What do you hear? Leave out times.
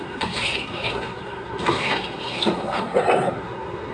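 A metal spatula scrapes and tosses crisp fried shoestring potatoes around a black wok, giving a string of uneven rustling, scraping strokes as the dry potato sticks are mixed into a sugary chili coating.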